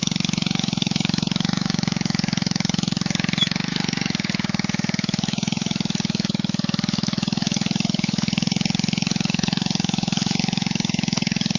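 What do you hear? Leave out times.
Small stripped-down motorbike's single-cylinder engine running steadily under load as it tows a plough through dry field soil.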